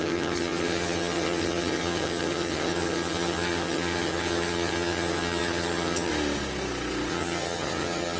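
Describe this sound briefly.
Sportsman 1000 inverter generator starting up and running steadily.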